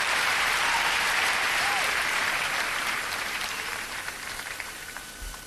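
Audience applause dying away, thinning to a few scattered claps near the end.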